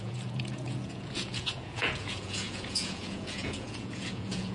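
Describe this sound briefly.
A pug panting, with a couple of sharp knocks.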